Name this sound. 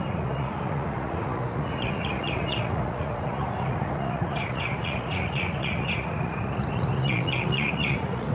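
bird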